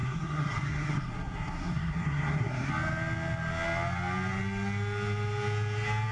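Yamaha sport bike's engine running at high revs on a race track: it holds a steady pitch through a corner, then the pitch rises from about two and a half seconds in as the rider opens the throttle and accelerates hard. Wind noise rushes over the engine sound.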